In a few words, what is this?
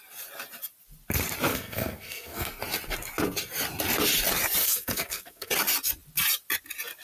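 rubbing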